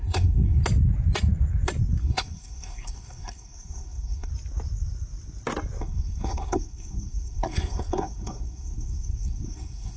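Sharp, regular strikes of a hand tool on hard ground or stone, about two a second, stopping about two seconds in, then a few scattered softer knocks. A steady high insect trill sets in as the strikes stop.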